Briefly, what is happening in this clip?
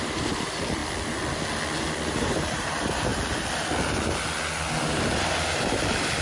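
Large multirotor drone's propellers running in a steady, loud hum of several pitches, carrying the weight of a child hanging from its frame.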